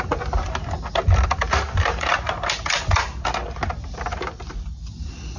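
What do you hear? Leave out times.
Plastic Nerf blaster handled close to the microphone.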